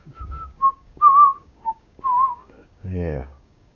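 A man whistling a short tune to himself: about six clear notes around 1 kHz, a couple of them wavering, then a brief low voiced sound near the end.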